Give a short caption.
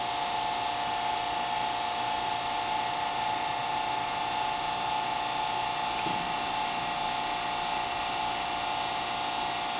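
Electric hydraulic pump of a concrete compression testing machine running steadily with an even whine while it loads a concrete cylinder, before the cylinder breaks.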